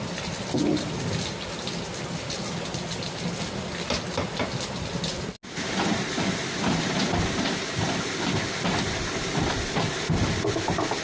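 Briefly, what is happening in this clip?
Steady hiss of water.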